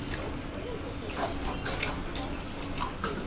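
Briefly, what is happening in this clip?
Quail eggshells being peeled by hand: faint, irregular small cracks and crackles.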